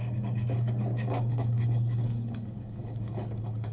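Rice-and-jaggery pitha shallow-frying in a metal pan, a faint fine crackle over a steady low hum. Near the end a metal spatula scrapes under the cake to turn it.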